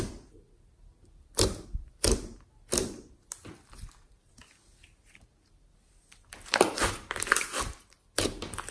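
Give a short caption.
Glossy slime being kneaded, stretched and pressed by hand: sticky crackles and squelches in irregular clusters, with a few brief quiet pauses.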